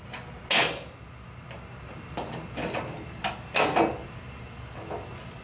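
Latch and access door of a Furrion tankless RV water heater being handled as the door is unlatched and lifted off its frame: a sharp click about half a second in, lighter ticks and a couple of knocks around the middle, and more clicks near the end.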